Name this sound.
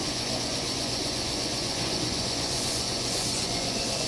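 train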